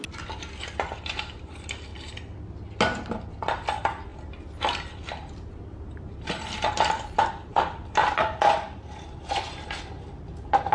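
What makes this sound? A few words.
metal parts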